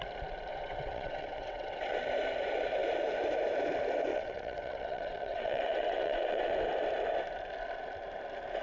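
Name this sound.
motor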